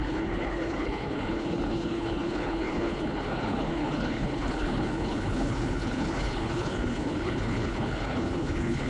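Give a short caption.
Dirt-track race car engine running hard and steady at racing speed, loud throughout.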